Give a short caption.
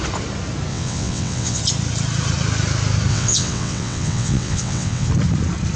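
Low, steady rumble of wind on the microphone.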